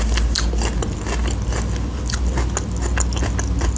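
A person chewing a mouthful of Caesar salad with the mouth closed: a run of short, crisp crunches, the sharpest about half a second in.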